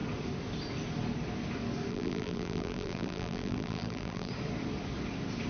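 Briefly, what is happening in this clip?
Steady low background rumble.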